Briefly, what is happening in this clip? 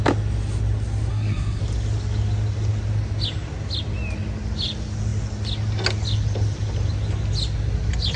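Scattered sharp metallic clinks of hitch parts being handled.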